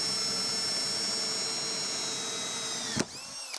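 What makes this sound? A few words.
drill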